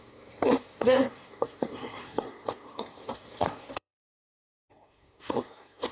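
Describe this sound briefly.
Kitchen knife chopping a red onion on a cutting board: quick, irregular taps of the blade striking the board.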